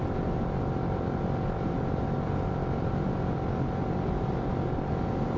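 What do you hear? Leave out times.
Yamaha Y15ZR's freshly rebuilt single-cylinder four-stroke engine running at a steady cruising speed, with an even note, over road and wind rumble. The engine is not yet dyno-tuned.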